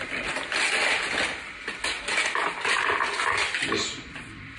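Rustling and crinkling of a seaweed packet being handled, with a few sharp clicks and taps against a plastic lunch container. The handling comes in two spells, the second with the loudest clicks, and quietens near the end.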